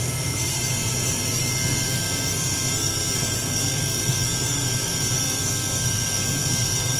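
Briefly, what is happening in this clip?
Small liquid-circulation pump running steadily, pumping water through tubing into a stainless ultrasonic tank.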